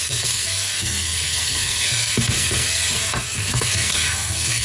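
Diced chicken thigh and sliced carrots sizzling steadily in hot oil in a steel induction wok. A metal wok turner stirs them, scraping and clinking against the wok now and then.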